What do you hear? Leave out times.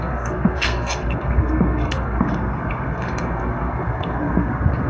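Close-up eating sounds: scattered short clicks, smacks and crackles as crab and fish are picked apart by hand, sucked and chewed, over a low steady hum.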